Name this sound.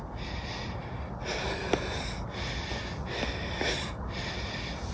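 breathing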